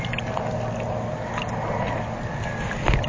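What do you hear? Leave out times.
Lake water splashing and trickling as a caught tilapia is handled at the surface and put into a mesh net bag, over a faint low steady hum.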